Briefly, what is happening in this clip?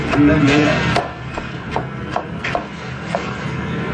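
Chef's knife slicing tomatoes on a plastic cutting board.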